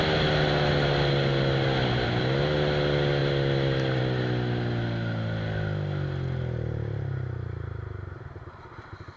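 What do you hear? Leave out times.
Yamaha R15's single-cylinder engine through an Akrapovic exhaust, pulling up through the gears.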